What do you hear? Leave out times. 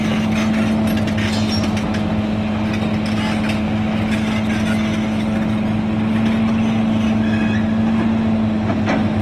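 Diesel engines of tracked hydraulic excavators running steadily, with a low even hum and a few knocks and clanks.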